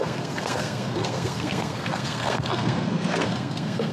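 Water splashing and lapping around a kayak while a hooked bass is played and landed, with scattered light clicks and knocks.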